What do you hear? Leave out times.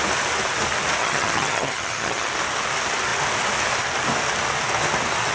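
Handheld power tool grinding and planing hardened glue squeeze-out off a laminated wooden keel: a continuous harsh hiss.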